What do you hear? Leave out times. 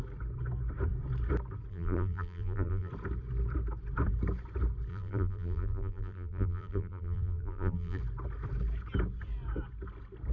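Wind buffeting the microphone in a steady low rumble, with small waves lapping and slapping irregularly against a fishing kayak's hull on choppy water.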